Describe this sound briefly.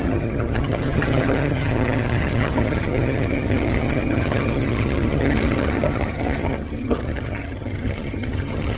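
Mountain bike ridden on a dirt singletrack.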